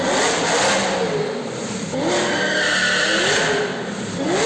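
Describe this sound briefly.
BMW coupe doing drift circles. Its engine revs up and drops back over and over, with tyres squealing at times.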